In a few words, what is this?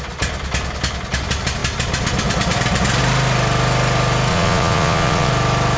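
lawn tractor engine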